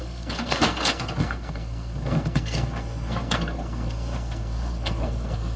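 Heavy diesel engine of earth-moving machinery running steadily under load, with a series of sharp clanks and knocks over it, most of them in the first half.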